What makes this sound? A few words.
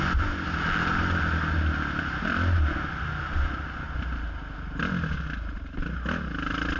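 dirt bike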